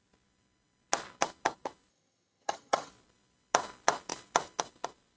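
Pen tapping on the glass of an interactive touchscreen board as words are written on it: a run of short, sharp taps in three clusters, the last and longest about a second and a half of quick taps.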